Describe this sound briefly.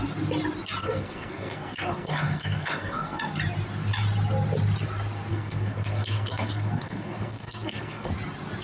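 Mouth sounds of eating close to the microphone.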